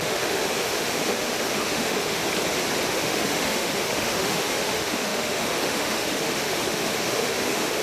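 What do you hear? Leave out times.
Steady rush of river water running over rock ledges and small waterfalls.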